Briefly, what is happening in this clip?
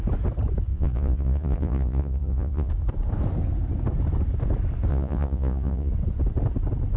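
Wind blasting the microphone on a Honda Gold Wing touring motorcycle cruising at highway speed: a loud, steady, buffeting rumble with road and engine noise underneath.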